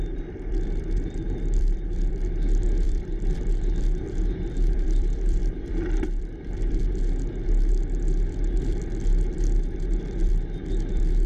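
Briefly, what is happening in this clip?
Steady wind buffeting on the bicycle-mounted camera's microphone, with the front tyre rolling on coarse asphalt.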